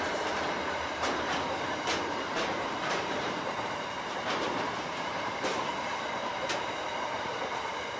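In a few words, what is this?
freight train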